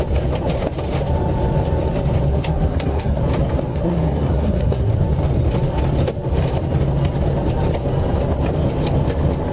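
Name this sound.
car engine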